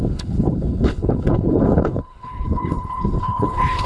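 Driver's door of a 1999 Dodge Ram 2500 pickup being unlatched and swung open, a few sharp clicks over wind and handling noise. About two and a half seconds in, the truck's steady high door-open warning tone starts sounding.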